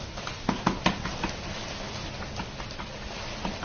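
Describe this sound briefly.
Hands patting and pressing finger-millet bhakri dough flat on a flour-dusted steel plate: soft, irregular pats with light clicks, and a louder bump just before a brief dropout.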